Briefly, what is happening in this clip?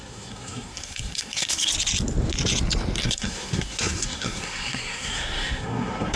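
Folding camp chairs and fishing gear clattering and scraping as they are packed up and loaded into a car's trunk, with a run of rattling clicks.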